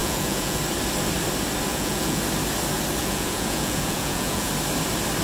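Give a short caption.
Finish Line sheet-metal sanding machine running steadily as a perforated metal panel feeds through it on its conveyor belt: an even, loud hum and hiss that does not change.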